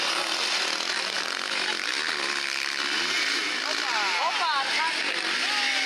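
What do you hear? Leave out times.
Racing quad bikes (ATVs) running on a dirt track, their engines revving up and down in pitch as they accelerate through the corners.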